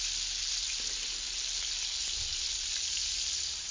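Coated chicken pieces deep-frying in hot oil in a wok: a steady sizzling hiss.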